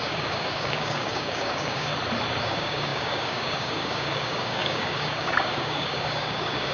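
Small forest stream flowing steadily, with a quick run of about six high, falling chirps about half a second in.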